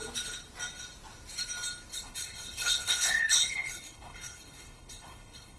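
The last ukulele chord fading out, followed by a scattering of light, irregular clinks with a faint high ring, busiest about two and a half to three and a half seconds in. The sound cuts off abruptly near the end.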